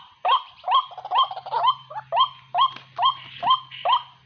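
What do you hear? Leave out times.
White-breasted waterhen calls.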